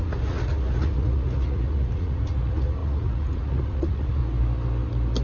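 Light handling of a leather handbag and its strap: soft rubbing and a few small clicks of the strap hardware, the sharpest about five seconds in, over a steady low hum.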